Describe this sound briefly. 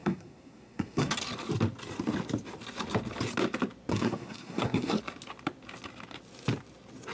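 Cardboard trading-card boxes being handled and opened by hand.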